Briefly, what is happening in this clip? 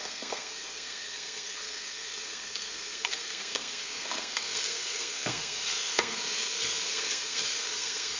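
Ground beef sizzling in hot oil with chopped onion and garlic in a stainless steel pot, stirred with a plastic spatula.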